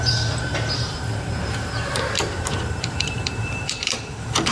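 Light metallic clicks and clinks from a Matco aircraft brake caliper and its bolts and spacers being handled and fitted on the landing-gear axle: a few sharp ticks, with a pair close together about four seconds in. A low steady hum runs underneath.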